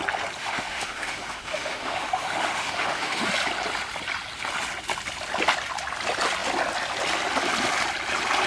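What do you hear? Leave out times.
Hands splashing and scooping through shallow muddy water and mud, with many small irregular splashes and trickles.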